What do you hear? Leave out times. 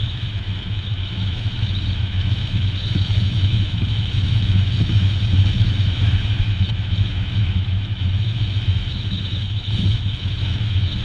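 Royal Enfield Himalayan motorcycle's single-cylinder engine running steadily under way at road speed.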